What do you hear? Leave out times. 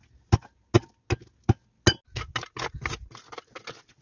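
Digging in stony soil: a hand tool and loose stones knocking and clinking in quick, irregular strikes.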